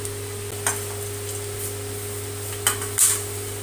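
A steady low hum with a few faint clicks, then one sharper tap about three seconds in as a steel plate of grated coconut is tipped against the rim of a steel kadhai.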